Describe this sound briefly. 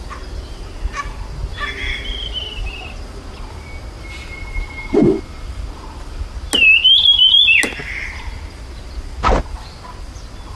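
A small forest songbird singing: two loud, short phrases that fall in pitch, with quieter calls between them.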